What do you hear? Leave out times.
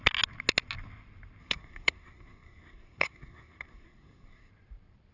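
Skis running through fresh powder snow, a steady hiss and scrape dotted with many quick irregular clicks and knocks, heard from a helmet- or body-mounted GoPro camera.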